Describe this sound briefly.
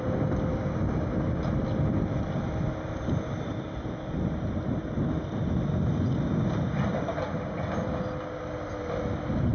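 Sennebogen 870 M material handler at work loading timber: its diesel engine and hydraulics run under load with a steady low rumble and a faint whine, and wind buffets the microphone.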